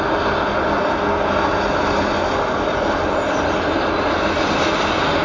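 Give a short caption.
Claas self-propelled forage harvester chopping maize: a steady engine and machinery drone.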